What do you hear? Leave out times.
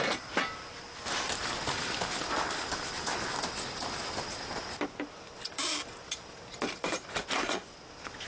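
Clinks, knocks and rattles of metal camp cookware and utensils being handled.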